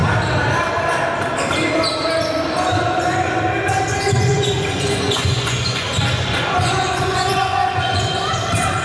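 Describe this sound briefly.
A basketball bouncing on a hardwood court in a large, echoing sports hall, under indistinct shouts and chatter from players and a small crowd.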